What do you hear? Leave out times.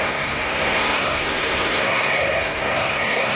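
Dyson upright vacuum cleaner running on thick carpet, its motor whine wavering in pitch as the head is worked back and forth.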